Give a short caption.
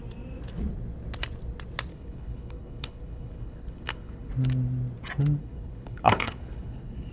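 Small clicks, taps and light scrapes of hands fastening M3 screws, washers and nylon lock nuts into a 3D printer's bed assembly, with faint clinks of the small metal hardware, scattered irregularly throughout.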